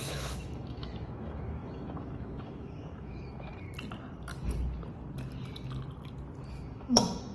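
A person slurping ramen noodles into the mouth, then chewing them with small wet clicks. A brief, sharper noise comes about seven seconds in.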